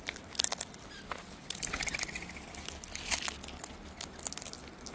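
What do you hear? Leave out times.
Sulphur-crested cockatoos cracking sunflower seeds and rummaging through a tray of seed mix: a continuous patter of small cracks, crunches and rustles.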